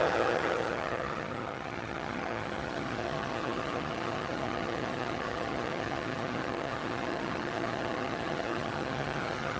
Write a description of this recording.
Cijin Ferry, KaoShiung. Taiwanese Broadcasting system.